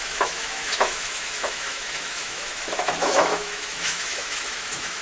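Masala pasta and vegetables sizzling softly in a non-stick pan while a wooden spatula stirs them, with a few light knocks of the spatula against the pan and a short run of scraping a little past halfway.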